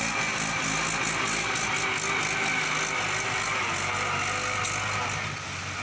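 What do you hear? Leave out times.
Diesel engines of tractors and loaded trucks running on a muddy track, a steady low engine drone throughout.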